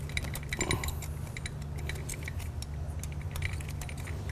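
Light, irregular metallic clicks and ticks as a brake pad pin is turned in by hand through a motorcycle brake caliper and its pads, over a steady low hum.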